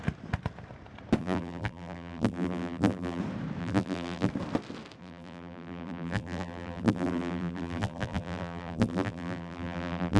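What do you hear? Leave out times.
Fireworks finale: aerial shells launching and bursting in rapid, overlapping succession, many sharp bangs with crackle and hiss between them.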